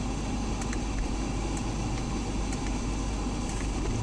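Steady road and engine noise inside a moving car's cabin, with a few faint ticks.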